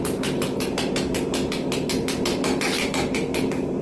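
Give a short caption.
Pomegranates being broken open and their seeds picked by hand into a plastic basin.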